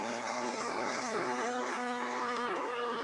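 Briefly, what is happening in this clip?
Inboard race boat engine running at racing speed across the water, a loud steady drone that rises and falls slightly in pitch.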